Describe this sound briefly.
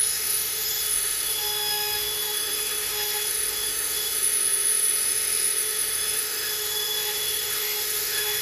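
Small electric power tool running at a steady speed with a constant whine, working tulsi wood for necklace beads.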